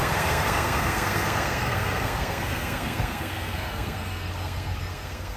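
Semi-trailer truck driving along the road and away: a steady low engine drone with tyre and road noise that slowly fades.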